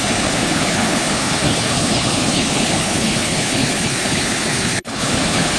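Steady rushing of a small waterfall, the water coming down with some force. There is a momentary dropout about five seconds in.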